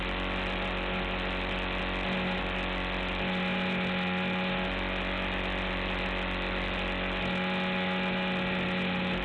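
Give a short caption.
RC model airplane's engine running steadily in flight, heard from a camera on the plane's landing gear with air rushing past.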